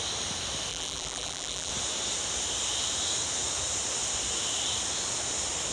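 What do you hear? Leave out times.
Steady high-pitched chorus of forest insects.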